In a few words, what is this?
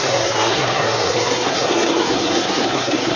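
diesel locomotive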